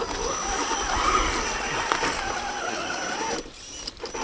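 Electric motor and gear drive of a 1/10-scale RC rock crawler whining as it climbs a rock face. The pitch wavers, and the whine cuts out about three and a half seconds in.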